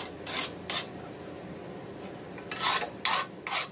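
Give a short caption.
Hand file rasping along the edges of a hand-forged mild-steel frying pan handle, taking off burrs.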